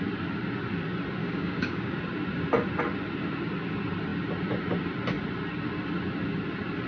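A few sharp glass clinks and taps over a steady background hum. The loudest is a double clink about two and a half seconds in, as a glass oil dispenser is set back down on the counter.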